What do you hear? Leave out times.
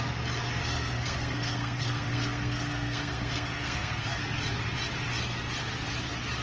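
Mill City MCR-20 propane coffee roaster running mid-roast: a steady hum of drum motor, fan and burner.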